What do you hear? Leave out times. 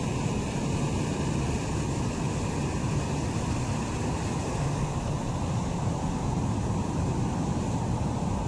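Steady rushing of spring water spilling over rock ledges in a small whitewater cascade.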